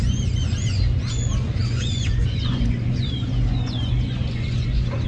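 Birds chirping and whistling over and over, short sliding calls, over a low steady rumble.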